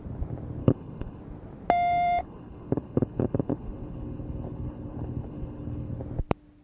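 Answering-machine cassette playback: phone-line hum and hiss with scattered sharp clicks, and one short answering-machine beep, a steady tone lasting about half a second, a little over one and a half seconds in, between recorded messages. Near the end the recording drops out with a click.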